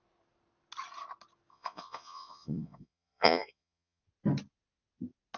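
Scattered small handling noises: a brief scraping rustle about a second in, then a few short taps and thumps and one short cough-like burst.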